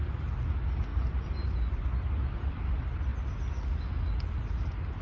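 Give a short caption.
Steady low outdoor rumble, with a few faint high bird chirps and small clicks over it.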